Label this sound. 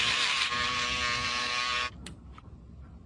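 electric shaver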